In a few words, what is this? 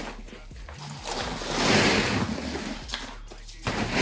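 car cover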